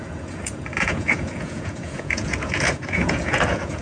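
Knife cutting through the crisp baked pastry crust of a vegetable tart, crunching in a series of short crackles, with a sharper crack near the end.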